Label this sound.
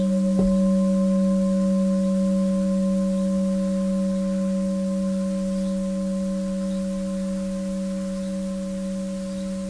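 singing bowl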